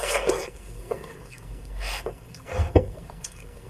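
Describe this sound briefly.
Mouth sounds of chewing and biting into juicy slices of melon.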